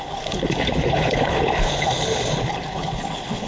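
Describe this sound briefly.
Underwater sound from a camera on a scuba dive: a steady wash of water noise.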